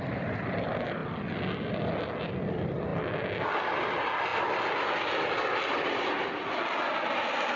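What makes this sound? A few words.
jet aircraft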